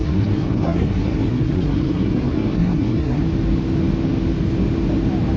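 Steady cabin noise inside a Boeing 757 airliner: engine and airflow noise with a low drone running through it, with faint voices under it.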